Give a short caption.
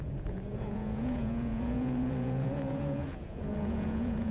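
Opel Ascona 400 rally car's four-cylinder engine driven hard on a rally stage, heard from inside the car.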